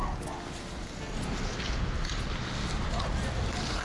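Steady wind rumbling on the microphone on an open beach, with a few faint ticks.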